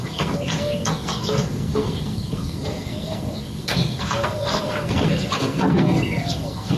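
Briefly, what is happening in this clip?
Scattered small metal clicks and taps of hand tools working on a feeder pillar's fuse panel.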